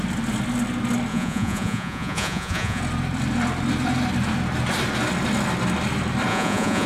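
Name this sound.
backhoe loader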